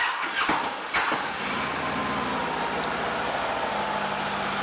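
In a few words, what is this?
motorcycle engine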